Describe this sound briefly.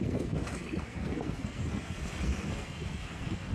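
Wind buffeting the microphone in gusts, with sea water washing in the background.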